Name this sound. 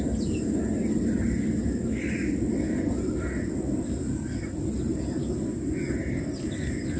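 airliner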